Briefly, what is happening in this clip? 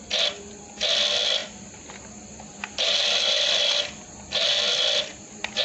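Toy RC car's small electric drive motor whirring in short bursts as the throttle is pulsed on and off.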